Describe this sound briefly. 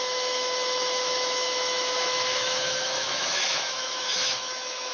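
Vacuum cleaner running with a steady whine while its hose nozzle sucks accumulated dust and dirt out of the inside of a coffee roaster.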